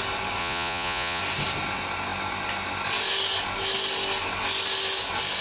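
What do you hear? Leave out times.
Small electric wood lathe running with a steady hum.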